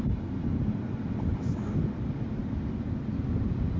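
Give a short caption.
Long intermodal freight train's wagons rolling steadily past through a station: a continuous low rumble of wheels on rail.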